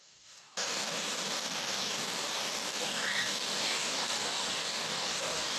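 Water pouring over a small stone dam's weir and rushing down a rocky stream bed: a steady, loud rushing that starts abruptly about half a second in, after a quiet moment.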